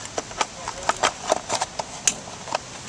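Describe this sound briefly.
Light plastic clicks and knocks as a relay is pushed back into a Honda Gold Wing 1800's relay box.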